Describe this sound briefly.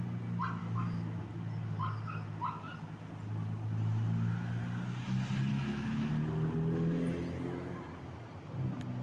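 A motor vehicle's engine running and accelerating.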